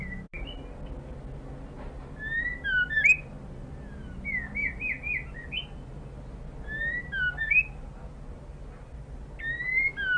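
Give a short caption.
Female white-rumped shama calling.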